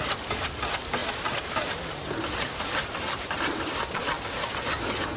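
Scythes mowing grass by hand: repeated swishing strokes of the blades cutting through the meadow.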